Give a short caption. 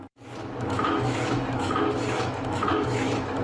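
Elliott 10M metal shaper running and cutting.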